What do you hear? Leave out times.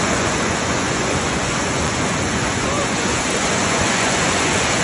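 Ocean surf breaking and washing through shallow water.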